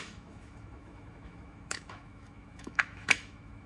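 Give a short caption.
Plastic quick-release bar clamps clicking and clacking as they are released and taken off a glued wooden block: about ten separate sharp clicks at uneven intervals.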